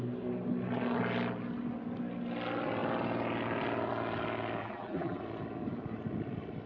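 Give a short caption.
Single-engine propeller aerobatic plane flying a display overhead.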